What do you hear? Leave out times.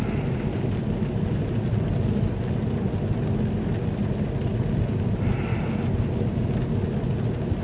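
Steady low rumble of a vehicle driving, engine and road noise heard from inside the van.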